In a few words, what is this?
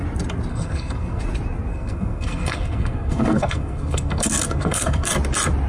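ratchet wrench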